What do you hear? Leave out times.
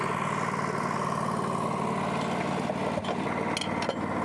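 Wood-Mizer LT40 portable sawmill's engine running steadily while the mill is levelled on its hydraulics.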